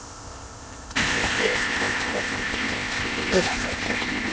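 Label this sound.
car engine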